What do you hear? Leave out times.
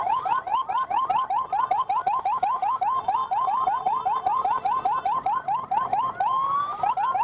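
Emergency-vehicle siren on its yelp setting.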